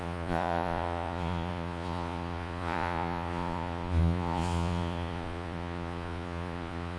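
Racquetball rally: the ball smacks off racquets and court walls several times, sharp hits about half a second, three and four seconds in, over a steady background hum.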